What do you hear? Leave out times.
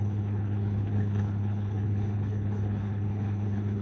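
Airliner cabin noise during the descent to land: steady engine drone with a strong, even low hum over a wide rushing hiss, unchanging throughout.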